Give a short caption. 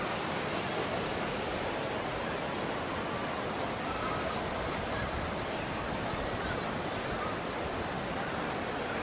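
Steady roar of water echoing through a huge indoor water park hall: wave pool and waterfalls churning, with faint voices of swimmers mixed in.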